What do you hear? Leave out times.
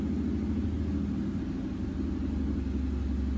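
Pierce-Arrow V12 flathead engine idling steadily.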